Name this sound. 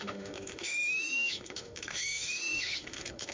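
electric screwdriver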